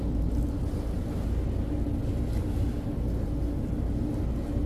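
A passenger ferry's engine running steadily under way: a low, even hum with a faint constant tone.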